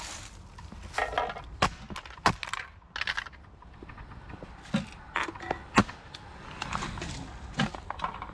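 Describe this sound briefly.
Footsteps crunching through dry fallen leaves and brush, with sharp cracks of twigs snapping and scattered knocks.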